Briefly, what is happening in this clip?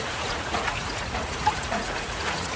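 Steady soft rain falling, with many separate drops ticking close by and water trickling.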